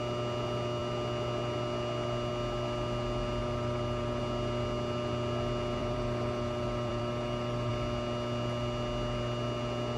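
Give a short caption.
Cooper Lighting 400-watt high-pressure sodium flood light running with a steady mains hum from its ballast.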